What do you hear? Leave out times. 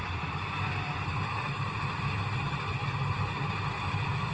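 Keong Turbo tracked rice combine harvester running steadily while harvesting, a continuous low engine drone with machinery noise that holds an even level throughout.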